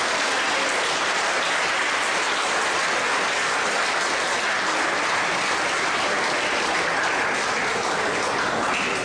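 A seated crowd of students applauding steadily, dying down near the end.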